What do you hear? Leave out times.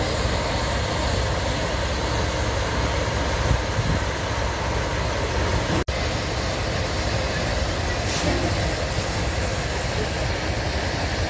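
Steady hiss of steam escaping from narrow-gauge steam locomotive 609.76, over a continuous low rumble.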